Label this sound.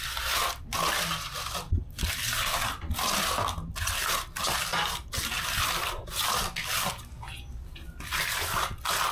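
mud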